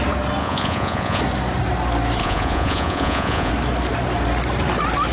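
Steady low motor hum over water sounds, with a few small clicks.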